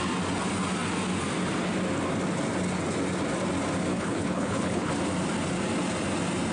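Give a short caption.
WD115 Pro tracked rice combine harvester running steadily under load while harvesting, its engine and threshing machinery making a loud, even drone with a low hum underneath.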